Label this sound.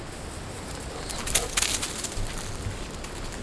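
wind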